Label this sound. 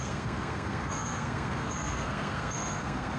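bird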